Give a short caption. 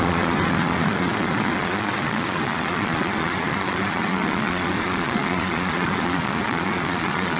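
Water rushing steadily over a low dam's spillway into whitewater below.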